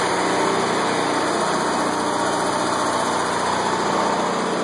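Onan JC 12.5 kW generator set running steadily under light load, a loud, even engine drone.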